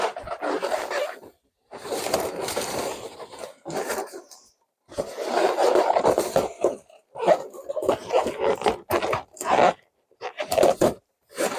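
Inflated latex balloons rubbing against each other in irregular bursts as a small balloon is worked onto a larger base balloon by its neck. The sharpest bursts come about five and a half seconds in and again near the end.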